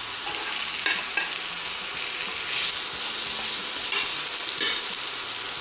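Sliced onions and green bell peppers sizzling in hot butter and oil in a nonstick pan, with a wooden spatula knocking sharply against the pan several times as they are stirred.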